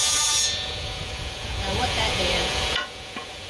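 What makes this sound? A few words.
table saw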